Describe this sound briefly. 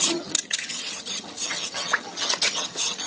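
Aerosol spray-paint can (Sapporo) hissing in quick, repeated short bursts as gold paint is sprayed onto a motorcycle wheel rim.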